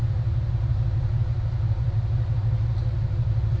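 A steady, unchanging low hum, with a few faint higher tones over it.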